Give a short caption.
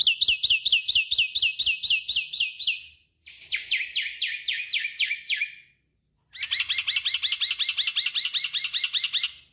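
Black-winged myna singing.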